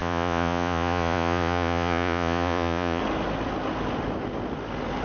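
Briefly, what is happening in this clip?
New Holland TM130 tractor's diesel engine running steadily.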